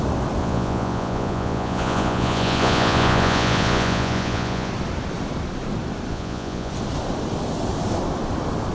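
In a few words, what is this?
ocean waves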